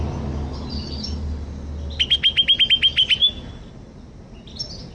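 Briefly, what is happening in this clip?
Male house finch singing.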